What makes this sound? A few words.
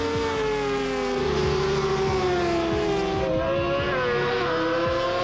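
motorcycle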